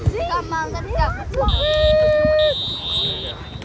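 A referee's whistle blown in two blasts, the first about a second long and the second a little shorter, over shouts from the field; a steady lower held tone sounds under the first blast.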